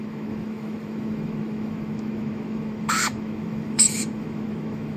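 Two short, harsh squawks from a young varied lorikeet, a little under a second apart, the second higher-pitched and louder, over a steady low hum.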